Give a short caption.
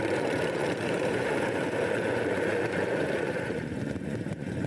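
Harley-Davidson Sportster V-twin motorcycle engine running under way, heard from on the bike, its note rising and falling with the throttle.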